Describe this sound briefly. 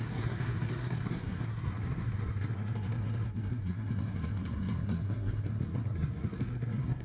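Yamaha RD350's two-stroke parallel-twin engine running at a steady idle, with a few brief dips in level.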